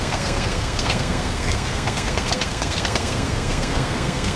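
Dog licking and nibbling scraps of raw food off a concrete floor: faint, scattered small clicks and ticks from its mouth and tongue.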